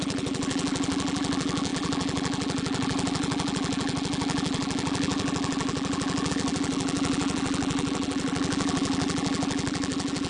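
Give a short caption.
Single-cylinder diesel pumpset engine running steadily with an even, rapid firing beat, on its test run after a new valve spring was fitted to cure its smoking.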